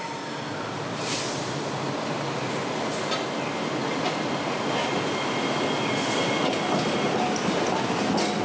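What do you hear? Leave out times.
Iyo Railway 5000-series low-floor tram running past close by, its wheels clicking irregularly over the rail joints and points with a thin high squeal from the wheels on the track.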